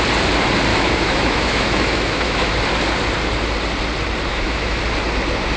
On the banks of the port, sound of the waves
Zoom H4n+Rode NT4(soundmap 20120711-25 )